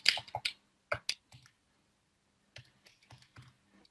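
Soft key clicks, like typing on a keyboard: about half a dozen quick taps in the first second and a half, then a few fainter ones near the end.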